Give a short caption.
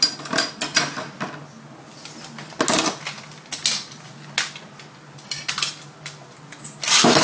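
Two Metal Fight Beyblades, Basalt Horogium 145WD and Killer Beafowl UW145EWD, spinning in a clear plastic stadium and clashing again and again.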